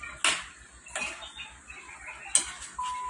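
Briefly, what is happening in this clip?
A metal spoon clinking and scraping against a stainless steel pan as a thick pork stew is stirred.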